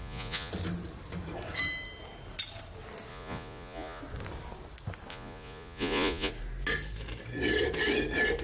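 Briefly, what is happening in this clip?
Workshop handling sounds.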